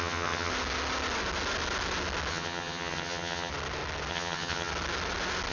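Onboard sound of a Junior X30 kart's IAME 125cc two-stroke engine at racing speed. Its note drops about a second in and then slowly climbs again. Heavy wind rumble on the kart-mounted microphone.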